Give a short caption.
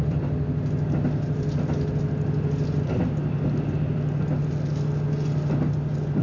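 Steady drone of a diesel train's engine and running gear heard inside the passenger cabin, with a strong, even hum.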